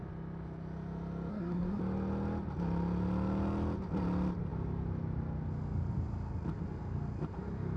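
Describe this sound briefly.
2023 Indian FTR Sport's 1203 cc V-twin through its stock exhaust, ridden hard.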